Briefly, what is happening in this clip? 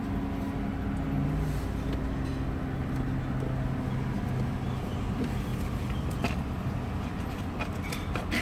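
Steady low hum of a car idling, heard inside the cabin.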